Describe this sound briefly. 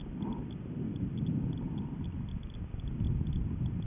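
Low, uneven rumbling that swells and fades without a steady rhythm, picked up by the microphone of a camera riding on a high-altitude balloon payload.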